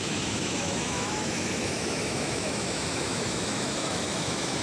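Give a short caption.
Water pouring over a masonry weir's spillway.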